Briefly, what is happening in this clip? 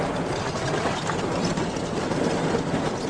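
Steady engine and tyre noise inside a vehicle's cabin driving a rough, corrugated dirt track, with the body and fittings rattling and ticking over the bumps.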